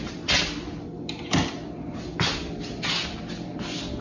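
Household handling noise: three sharp knocks and clicks with soft shuffling in between.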